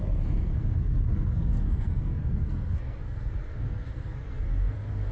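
Car road and engine noise heard from inside the moving car's cabin: a steady low rumble that eases off a little about halfway through, then picks up again.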